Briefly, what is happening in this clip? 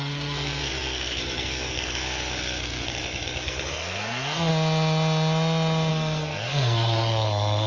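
Stihl gas chainsaw cutting through a log and into the trunk of a standing tree, its engine revving up and down under load.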